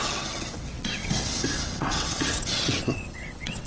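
A chicken giving a few short clucks and squawks, among light knocks and rustling.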